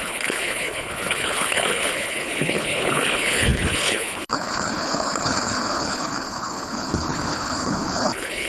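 Ice hockey skates scraping and carving on the ice in a continuous noisy rush, with a few sharp clicks of sticks and puck and a heavier thump about three and a half seconds in.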